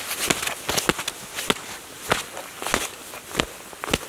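Leather mitts slapped together in a steady rhythm: seven sharp slaps, a little under two a second.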